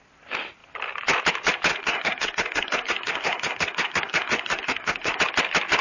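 Paintball marker firing in rapid semi- or fully automatic rhythm, about eight sharp pops a second, starting about a second in and held as a long unbroken string.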